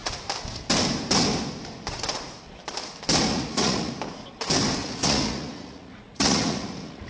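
Aerial firework shells bursting overhead in quick succession: about a dozen loud bangs at uneven intervals, each trailing off into a fading rumble.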